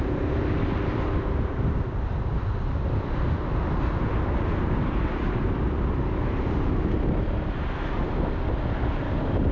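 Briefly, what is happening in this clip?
Car on the move: a steady engine drone over low road rumble, shifting slightly in pitch.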